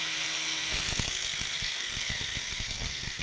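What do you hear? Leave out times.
Angle grinder with a thin cutting disc running at speed with a steady high whine.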